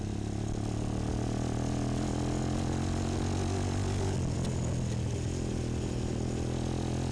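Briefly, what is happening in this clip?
Bashan 250 quad's engine running under way, heard from the rider's seat, with the revs dipping and climbing back several times as the throttle is eased and reopened.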